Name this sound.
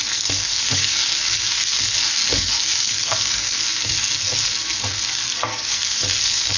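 frying pan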